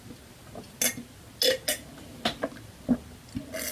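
Gulps of milk swallowed from a mug: a run of short, separate swallowing sounds, loudest at two quick gulps in a row a little before the middle.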